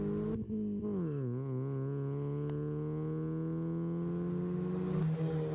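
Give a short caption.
Toyota Vios four-cylinder with an aftermarket full exhaust and intake, accelerating hard through the gears. The exhaust note climbs in each gear and drops back at each upshift, in two runs.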